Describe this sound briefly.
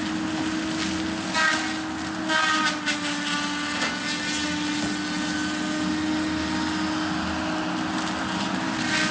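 Cat 573C wheeled feller buncher running steadily with a constant whine as it drives through brush.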